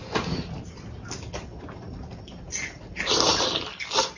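A person eating water spinach soup from a bowl with chopsticks: a few faint clicks of chopsticks on the bowl, then several short wet slurps of broth and greens from the rim about three seconds in.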